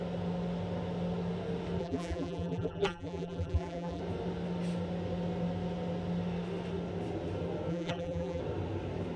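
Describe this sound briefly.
Steady hum of an LIRR M7 electric railcar's equipment in its small restroom, with a few sharp clicks and rattles.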